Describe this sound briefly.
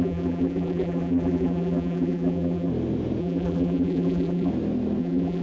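Indoor skydiving vertical wind tunnel running at flying speed: a loud, steady rush of air with a low, steady hum from its fans.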